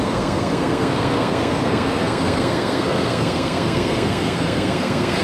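Steady rushing noise of rain and wind on an open ship's deck, with no distinct events.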